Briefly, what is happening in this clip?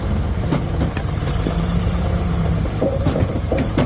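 Ford backhoe loader's engine running while split firewood tumbles from its bucket into a mini truck's metal bed, with many irregular knocks and clatters as the wood lands.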